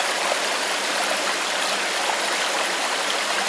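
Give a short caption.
Steady sound of running stream water, an even wash with no rhythm or change throughout.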